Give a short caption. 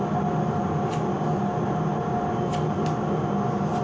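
Steady machine hum with one constant mid-pitched tone, unchanging throughout, with scattered faint clicks.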